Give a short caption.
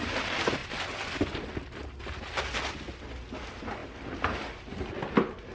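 A cardboard shipping box being unpacked: tape and cardboard flaps pulled open with scattered clicks and scrapes.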